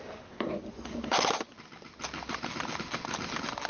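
Airsoft rifle firing one short, loud full-auto burst about a second in, then a fainter, rapid rattle of airsoft guns firing through the rest.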